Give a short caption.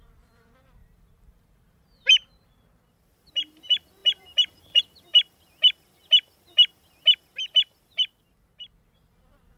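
Sharp, high bird calls.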